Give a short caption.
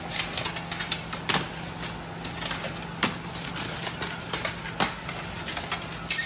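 Metal baking trays clanking and scraping as they are slid in and out of a bakery oven, with frequent irregular sharp knocks, over a steady low machine hum.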